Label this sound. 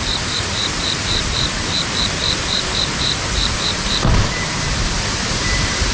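insect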